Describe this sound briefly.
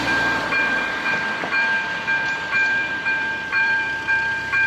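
Road traffic passing over the crossing.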